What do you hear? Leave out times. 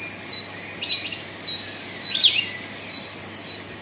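Songbirds singing and calling, several overlapping.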